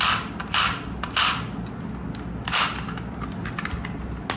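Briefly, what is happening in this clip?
Quick clicks and taps of a small toy truck being handled.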